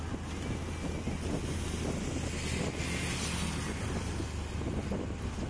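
Motorcycle taxicab's engine running steadily under way, heard from inside the passenger cabin with wind on the microphone. About halfway through, another motorcycle passes close alongside, adding a brief rise of hiss.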